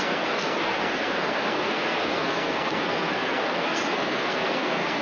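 Steady, even hiss of rushing water from a waterfall, with a couple of faint ticks about two-thirds of the way through.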